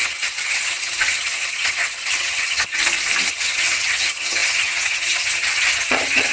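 Garlic, curry leaves and coriander leaves sizzling in hot sesame oil in a steel pan: a steady sizzle with a few sharp pops from mustard seeds crackling in the tempering.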